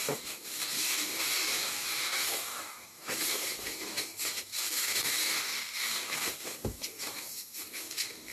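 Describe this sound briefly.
A new car-wash sponge squeezed and wrung by hand in thick soapy lather: wet squelching and fizzing crackle of the foam, swelling and easing with each squeeze.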